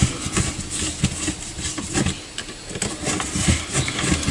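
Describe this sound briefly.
Long screwdriver turning the carburetor mounting bolts on an Echo SRM-22 GES trimmer engine while the engine is handled on the bench.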